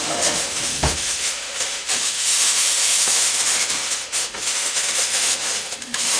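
Aluminium foil crinkling and rustling as it is unrolled and pressed over a cake tin, with a knock about a second in.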